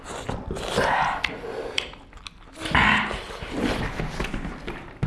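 Close-miked mouth sounds of people eating spicy chicken curry by hand: chewing and smacking with several loud breathy huffs, the loudest about three seconds in.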